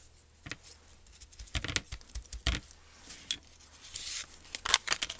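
Paper pieces and craft tools handled on a cutting mat: light rustling of paper with several sharp taps and knocks, the loudest about two and a half seconds in and about four and a half seconds in.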